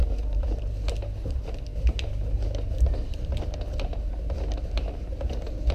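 Footsteps walking along an airport jet bridge: irregular clicks and knocks over a low rumble of handling noise from the handheld camera.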